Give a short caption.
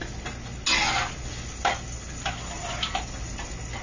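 Metal cooking utensil clanking and scraping against a cooking pan as food is stirred, about a dozen irregular strokes, some ringing briefly.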